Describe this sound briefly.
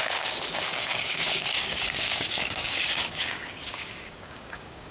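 Rubber balloon being squeezed and cut open with scissors over a glass bowl of foam beads and glitter: crinkling and crackling.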